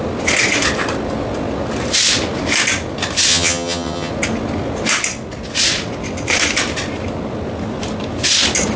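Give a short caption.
Vertical blind slats being snapped one by one into the stem clips of the head rail.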